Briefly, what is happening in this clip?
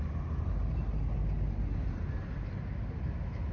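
Street traffic: a steady low rumble of cars driving past, swelling a little and easing off again.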